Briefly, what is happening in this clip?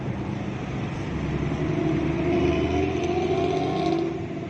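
A coach pulling away and driving off on a rain-soaked road.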